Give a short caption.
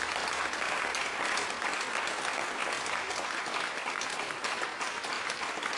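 Crowd applause: many hands clapping densely and steadily.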